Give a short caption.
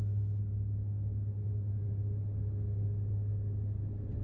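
Cabin sound of a De Havilland Dash 8-400 (Q400) turboprop during its takeoff run: a loud, steady low propeller drone with the engine noise.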